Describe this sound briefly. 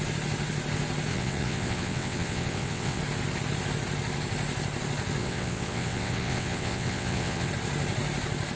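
Band sawmill running steadily while its blade rips lengthwise through a log: a constant mechanical drone with a steady hum that does not change.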